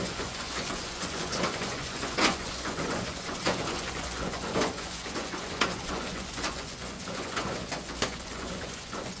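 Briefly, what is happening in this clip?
Rain falling steadily, with scattered sharp drips tapping irregularly.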